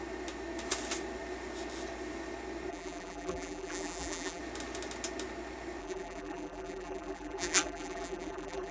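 Light clicks, taps and rustles of small machine screws and plastic parts being handled on a desk, scattered and irregular, the sharpest click near the end, over a steady low hum.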